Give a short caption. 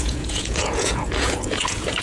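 A person eating close to the microphone: biting and chewing food, heard as a dense run of small, sharp clicks and crackles throughout.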